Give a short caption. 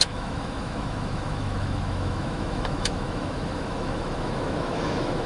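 Steady in-cabin hum of a Changan CS75 Plus idling in park, its 1.5-litre turbocharged four-cylinder at about 900 rpm. A few faint, scattered clicks sound over it.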